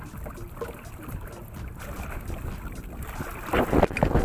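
Wind buffeting the microphone over water lapping at a small outrigger canoe. About three and a half seconds in comes a louder burst of water splashing against the side of the boat, lasting about a second.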